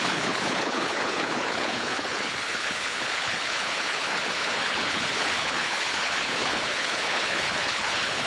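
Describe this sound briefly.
Breaking ocean surf.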